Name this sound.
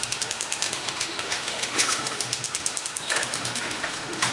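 packaging machine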